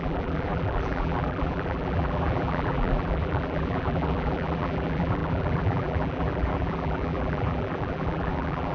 Valdivia, Chili - LCQA AMB PUNTA CURIÑANCO EL OLIVILLO MORNING BIRDS OCEAN BREEZE MS MKH MATRICED
This is a recording of a forest 'El Olivillo' in the Área costera protegida Punta Curiñanco. I used Sennheiser MS microphones (MKH8050 MKH30) and a Sound Devices 633.
Provincia de Valdivia, Región de Los Ríos, Chile